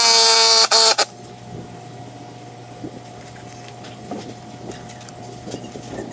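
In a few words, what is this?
power drill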